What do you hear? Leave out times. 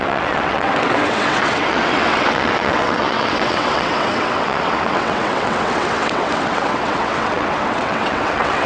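Downtown street traffic at an intersection: a steady wash of car engines and tyre noise.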